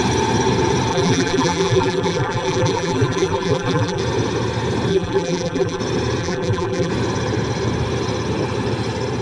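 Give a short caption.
Palesse GS12 combine harvester running under load while harvesting barley.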